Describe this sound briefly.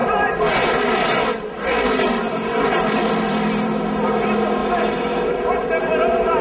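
NASCAR race truck engines running at a steady pitch.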